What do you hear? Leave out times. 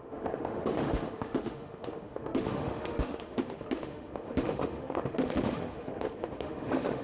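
Fireworks going off: a quick, uneven run of bangs and crackles from rockets bursting overhead.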